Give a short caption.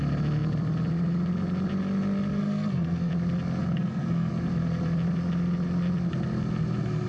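Aprilia sportbike engine heard from on board with wind rush, the bike slowing off the track with changing revs and gear changes.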